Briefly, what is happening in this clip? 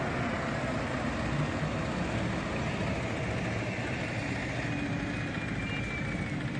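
Tractor engines running as the tractors drive past one by one.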